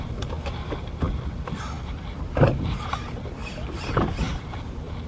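Small fishing boat at sea: a steady low rumble and hiss, with three dull knocks about a second and a half apart in the second half.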